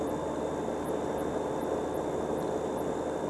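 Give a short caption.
Steady car driving noise, engine and tyres on the road at a constant speed, with a faint steady high whine.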